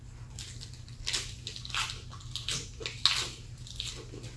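A person biting into and chewing a crisp raw lettuce leaf: irregular short crunches, about two or three a second.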